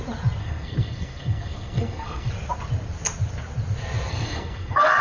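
Chickens clucking, with one short, loud squawk about five seconds in.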